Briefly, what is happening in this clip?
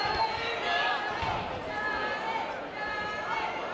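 Crowd of spectators at a boxing bout shouting and chattering, many voices overlapping steadily, with a few low thuds.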